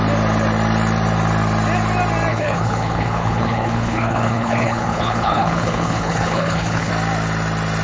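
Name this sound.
tractor engine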